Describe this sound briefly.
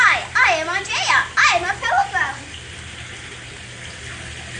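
A child's voice speaking in short bursts, several times, over a steady hiss and low hum.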